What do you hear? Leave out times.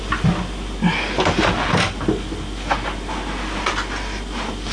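Small bar fridge being moved and set into place: scattered knocks and bumps.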